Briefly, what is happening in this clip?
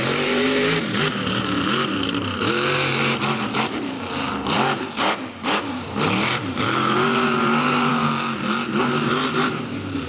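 Monster truck engine revved hard over and over, its pitch climbing and falling with each throttle stab, with sharp bangs mixed in.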